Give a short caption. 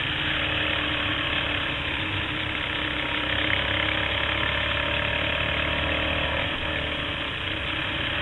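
Quad (ATV) engine running while being ridden, faint and steady over a low rumble, its pitch rising and falling a little with the throttle.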